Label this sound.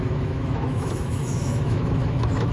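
garbage truck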